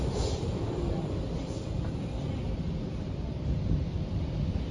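Hyundai Rotem K-Train electric multiple unit heard from inside the car while running through a tunnel: a steady rumble of wheels on rail with a faint steady hum.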